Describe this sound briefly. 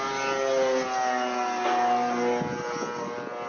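26cc gas engine of a 70-inch Extra 260 RC model plane running in flight, with a steady propeller drone.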